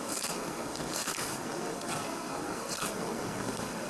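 A person chewing a fresh raw purslane stem, crisp crunches coming about once a second.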